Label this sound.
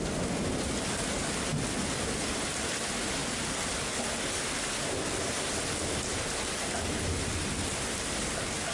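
thunderstorm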